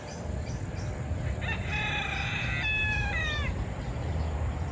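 A rooster crowing once, a call of about two seconds that is held and then drops in pitch at the end, over a low steady rumble.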